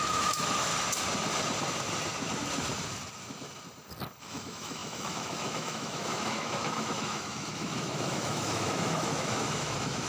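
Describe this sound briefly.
KAI passenger train passing close by: a loud, steady rumble and rattle of wheels on the rails as the locomotive and coaches go past.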